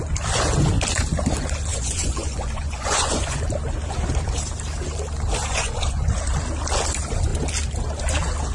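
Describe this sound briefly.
Water trickling and lapping against the hull of a small wooden boat, with scattered light knocks on the boat and a faint steady low hum underneath.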